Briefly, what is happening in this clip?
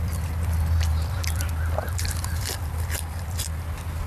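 A person chewing a mouthful of food, with sharp mouth clicks and crunches scattered throughout, over a steady low hum.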